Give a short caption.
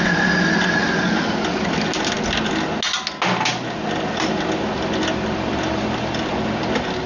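Smithy Granite metal lathe turning at about 200 RPM while a parting tool cuts into the spinning metal workpiece.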